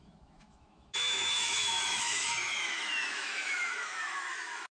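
Handheld circular saw cutting along a plywood panel: it starts suddenly about a second in, its high whine holding steady and then falling steadily in pitch through the cut, and cuts off abruptly near the end.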